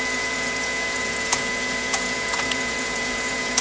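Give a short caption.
Fuel injector flow test bench running a static flow test at 43.5 psi (3 bar): two Keihin injectors from a Yamaha OX66 outboard held wide open, spraying test fluid into graduated glass cylinders while the bench's fluid pump runs. A steady hiss and hum with a steady high tone, and a few faint clicks.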